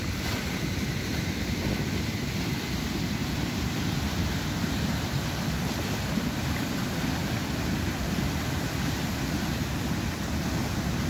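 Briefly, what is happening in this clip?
Floodwater of a swollen mountain stream rushing and churning as whitewater over rapids and a stone weir, a steady loud rush; the stream is in spate after days of heavy rain.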